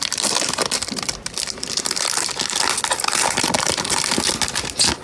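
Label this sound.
card pack wrapper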